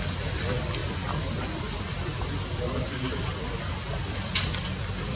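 A steady, high-pitched insect drone, with a few faint short chirps on top and a low background rumble.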